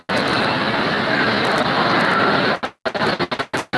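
Steady, noisy background din of a crowded shrine hall with no clear tone in it, likely worshippers murmuring in a large echoing space. The sound cuts out abruptly to silence just after the start and again about three seconds in, typical of a phone livestream's audio dropping out.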